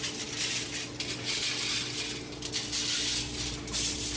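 Garlic salt shaken from a small shaker bottle, the granules rattling in the bottle and landing on aluminium foil in a series of uneven quick hissing shakes, over a faint steady hum.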